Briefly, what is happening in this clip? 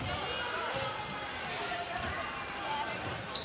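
Basketball bouncing on a hardwood gym floor as players dribble up the court, a string of short thuds, with indistinct shouts from players and spectators in the echoing gym.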